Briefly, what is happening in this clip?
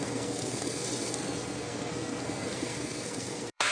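Steady industrial machinery hum with a faint low drone and vibration, as from a running conveyor line.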